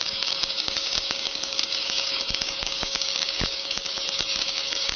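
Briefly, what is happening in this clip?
Stick (arc) welding a steel door hinge onto a steel pipe with a covered electrode.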